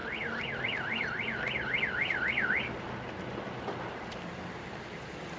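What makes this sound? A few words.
car alarm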